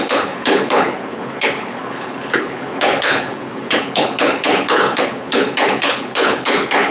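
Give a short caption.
Hand ratchet clicking in quick back-and-forth strokes, in bursts with short pauses, as the bolt of the steering rack's mounting bracket is run down.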